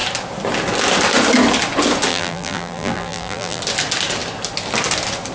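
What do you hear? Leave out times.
Plastic bags of model-kit parts on sprues crinkling and rustling as they are handled and lifted over a cardboard box.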